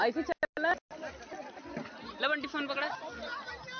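Several people talking and calling out. The sound cuts out completely for a moment twice within the first second.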